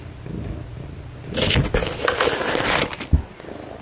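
Handling noise of a phone being picked up and moved: rustling with several sharp clicks from about halfway through, and a low thump near the end.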